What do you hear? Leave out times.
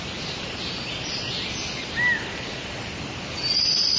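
Rainforest ambience: birds chirping and calling in scattered bursts over a steady background hiss.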